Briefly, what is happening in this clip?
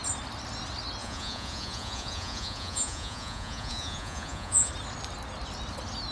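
Grey squirrel alarm calls.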